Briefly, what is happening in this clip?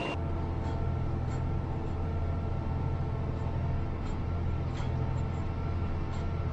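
A John Deere tractor pulling a Claydon Hybrid seed drill across a tilled field.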